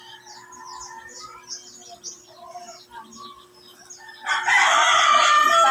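A rooster crowing once, a single crow of about two seconds starting near the end, the loudest sound here. Faint high chirping comes before it.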